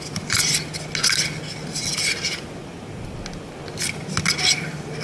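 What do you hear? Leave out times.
Clear plastic spoon scraping and clicking against the inside of a plastic cup while scooping jelly pearls out of the liquid, in about six short, crisp bursts in two groups.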